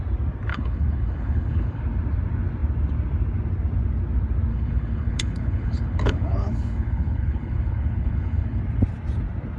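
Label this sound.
rumble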